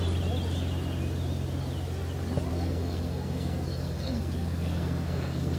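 Steady low hum with faint bird chirps and distant voices over it, and one brief faint knock about two seconds in.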